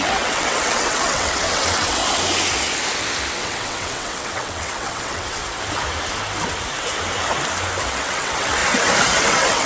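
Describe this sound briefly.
Small sea waves breaking and washing through shallow water at the shoreline, with a low wind rumble on the microphone.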